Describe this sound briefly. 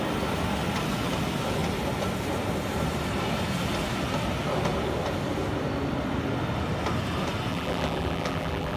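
Steam-hauled passenger train passing.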